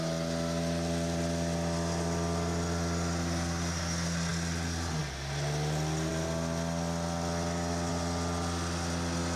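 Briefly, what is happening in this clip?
Vacuum blower of a plate seeder running steadily with a motor hum.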